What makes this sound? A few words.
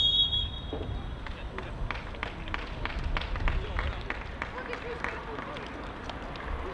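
referee whistle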